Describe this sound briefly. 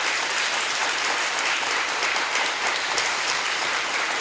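Audience applauding.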